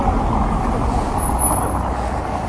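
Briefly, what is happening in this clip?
A car driving past close by.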